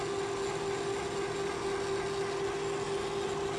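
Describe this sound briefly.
Bafang electric bike hub motors running on lifetime test rigs, chained to load motors: a steady mechanical hum with one held whining tone.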